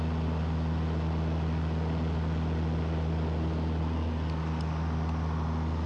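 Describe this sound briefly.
Cessna 172's piston engine and propeller heard from inside the cabin, a steady loud drone at constant power in the climb.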